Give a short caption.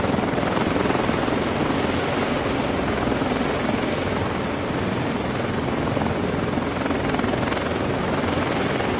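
CH-53E Super Stallion helicopters running on the ground, a steady rush of turbine and rotor noise.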